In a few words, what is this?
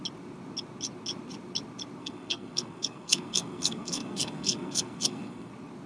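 metal tapping glass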